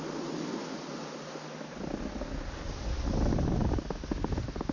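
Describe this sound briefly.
Wind buffeting the microphone of a moving rider, mixed with the hiss and scrape of a snowboard sliding on snow.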